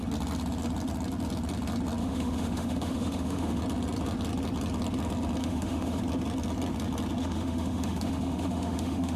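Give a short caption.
Engine of a nitrous drag pickup truck idling loudly and steadily.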